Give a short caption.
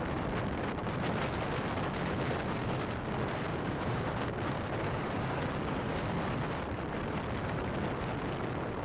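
Loud, steady wind buffeting the microphone.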